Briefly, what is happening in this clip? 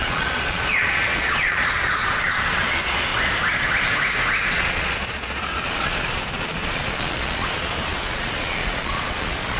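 Dawn bird chorus.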